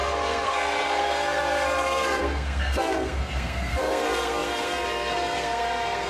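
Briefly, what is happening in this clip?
Locomotive air horn sounding a chord of several tones.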